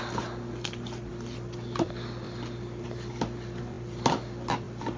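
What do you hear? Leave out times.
Thick white slime being squeezed and poked with the fingers.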